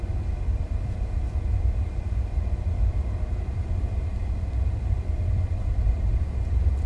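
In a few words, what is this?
car interior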